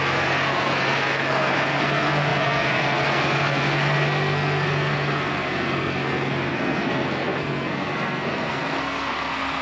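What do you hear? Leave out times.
Diesel engine of heavy farm machinery running steadily.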